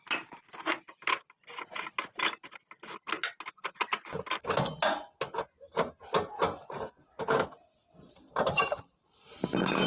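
Repeated metallic clicks and clinks of a socket wrench turning a bolt out of a Honda CD-70 motorcycle's seat stay, several a second, with a louder clatter near the end.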